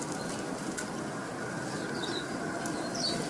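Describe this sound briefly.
Small garden birds giving short, high chirps and calls scattered throughout, over a steady low background rumble, with a few brief sharp sounds.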